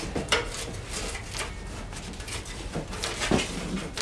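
Snowmobile drive belt being worked off its rusty clutch pulley by hand: rubber rubbing and scraping against the metal sheave, with a few sharp knocks, about half a second in and twice more around three seconds in.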